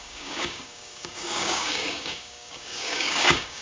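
Pencil scratching along a straightedge across a zebrawood board, in a few soft strokes, with one light knock near the end.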